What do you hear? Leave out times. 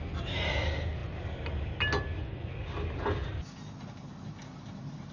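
Light metal clinks and rubbing as a 30 mm socket on a long bar is fitted over the front hub's axle nut and worked onto it.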